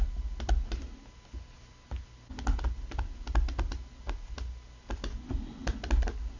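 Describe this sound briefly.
Pen stylus tapping and scratching on a tablet while handwriting. It makes a quick, uneven patter of small clicks and dull knocks in runs, with short pauses between words.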